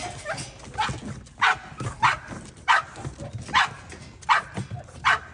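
A dog barking in short, high-pitched barks, about eight in a row, evenly spaced under a second apart.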